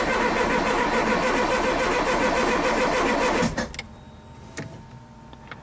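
Car's starter motor cranking the engine with a steady whine and a pulsing beat, the engine not catching, then cutting off about three and a half seconds in, followed by a few faint clicks. The engine is failing to start for lack of fuel reaching it.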